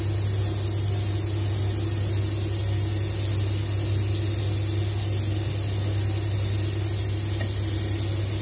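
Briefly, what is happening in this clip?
Induction cooktop running under a frying pan: a steady low electrical hum with a constant fan-like hiss over it.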